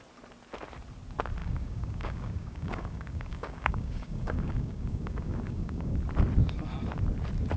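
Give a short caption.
Footsteps on loose, stony desert ground: irregular short crunches throughout.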